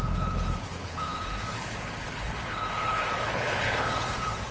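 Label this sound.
backup alarm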